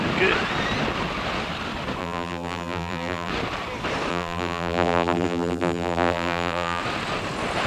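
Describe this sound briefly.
Wind noise on the microphone and road noise from a bicycle being ridden, with indistinct voices of people along the street.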